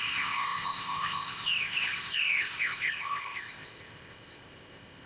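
Birds calling in a busy chorus of quick downward-sweeping chirps and whistles over a repeated high held note, dying away about four seconds in.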